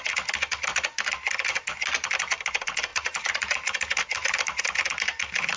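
Fast, continuous typing on a keyboard: a dense run of sharp key clicks that stops shortly before the end, as for an internet search.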